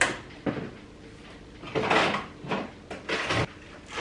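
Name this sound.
freezer door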